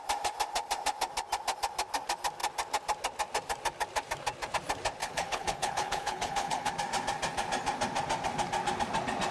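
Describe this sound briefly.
Live steam locomotive's exhaust chuffing in a quick, even beat as it works hard up the grade, with a steady ringing tone underneath.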